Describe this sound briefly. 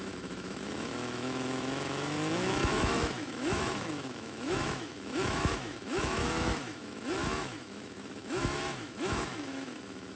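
Howin I6-210 21cc four-stroke inline-six scale model petrol engine running.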